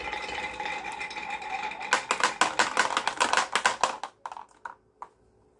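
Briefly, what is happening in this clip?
Glass marbles rolling and clattering down grooved wooden wave-slope tracks, a steady rolling rumble full of rapid clicks as they knock the curves and each other.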